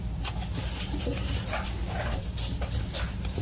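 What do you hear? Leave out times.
Gloved hands squishing and kneading ground sausage and shredded cheese in a stainless steel bowl: irregular soft squelches and small clicks over a steady low hum.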